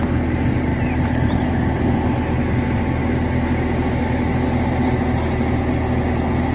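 SANY truck crane's diesel engine running steadily under load while hoisting, a constant even drone. A brief click about a third of half a second in.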